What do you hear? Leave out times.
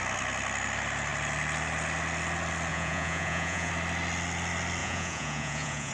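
Diesel engine of a Randon RK 430B dump truck running.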